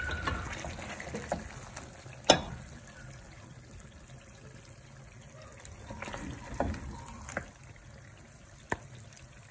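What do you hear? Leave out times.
Chicken karahi sizzling in hot oil in an aluminium pot, with repeated short scrapes and knocks of a spoon against the pot as the pieces are stirred and dished out.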